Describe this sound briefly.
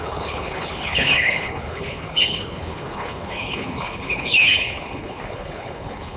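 Small birds chirping: many short, high chirps and twitters, scattered and overlapping, over a faint steady background.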